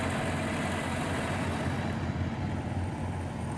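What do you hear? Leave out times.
Diesel engines of tracked rice-harvesting machines running steadily, a constant engine hum.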